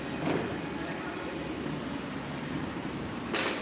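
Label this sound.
room noise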